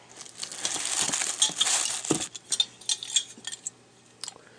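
Paper rustling for a couple of seconds, then a run of light clinks and clicks as die-cast metal toy trucks are handled and knocked together.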